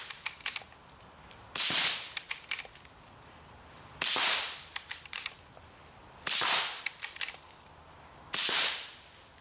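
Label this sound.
rifle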